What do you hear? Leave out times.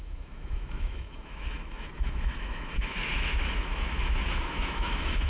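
Wind buffeting the microphone of a camera carried by a skier on the move, a gusty low rumble.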